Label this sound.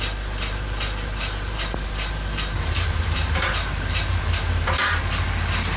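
coins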